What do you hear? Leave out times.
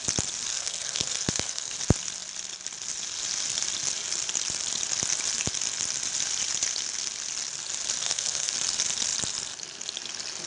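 Batter-coated anchovies deep-frying in hot oil.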